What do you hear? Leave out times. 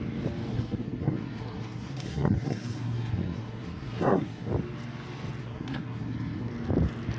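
A motor vehicle engine running with a steady low drone, with several short thumps scattered through the first part.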